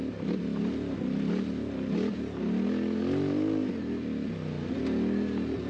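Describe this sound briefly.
ATV engine running hard, its pitch rising and falling over and over as the throttle is opened and shut.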